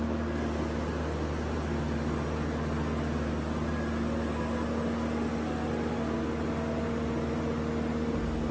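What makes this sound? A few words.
travel lift engine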